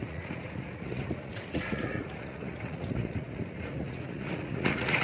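Street traffic heard from a moving cycle rickshaw: steady clatter and rattling over a low rumble, with wind on the microphone and a louder burst of hiss near the end.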